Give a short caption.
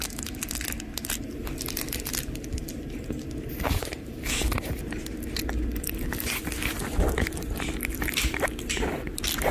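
Shih Tzu puppies play-biting each other and a plush toy: irregular soft crunching, clicking and rustling of mouthing and chewing on fur and fabric.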